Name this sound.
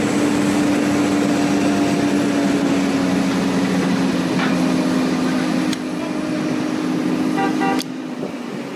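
crane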